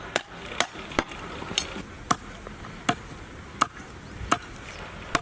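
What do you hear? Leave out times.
Heavy meat cleaver chopping through goat ribs and bone onto a wooden chopping block.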